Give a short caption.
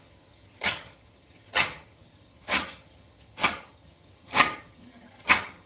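Long pestle pounding Robusta coffee cherries in a wooden mortar (lesung) to loosen their skins.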